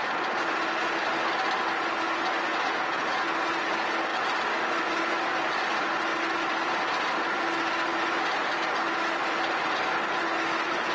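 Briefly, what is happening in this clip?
FYD-32 milling machine running, milling a C45 steel part: a steady mechanical whine from the spindle and gearbox over a constant gritty cutting noise.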